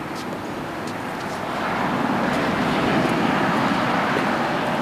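A passing vehicle: a steady rushing noise that swells about one and a half seconds in and stays up.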